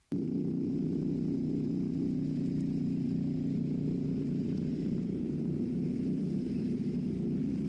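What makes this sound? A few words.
ATV engine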